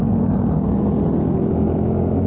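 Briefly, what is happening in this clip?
Yamaha Mio Gravis scooter cruising at a steady speed: its engine runs evenly under a loud, constant rush of wind and road noise.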